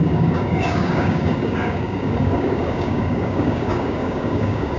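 Shin-Keisei Electric Railway commuter train running along the track, heard from inside the front car: a steady rumble of wheels on rails, with a couple of faint knocks about one and two seconds in.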